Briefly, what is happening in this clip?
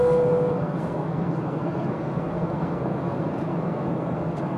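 Steady cabin noise of a Boeing 737 heard from a window seat on descent: a constant low engine and airflow rumble.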